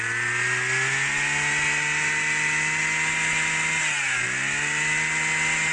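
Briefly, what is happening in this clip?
Mitsubishi TL43 brush cutter's two-stroke engine running.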